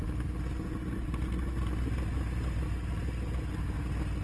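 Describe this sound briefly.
Motorcycle engine running steadily at low speed on a dirt road, heard from a helmet-mounted camera, with a dense low rumble.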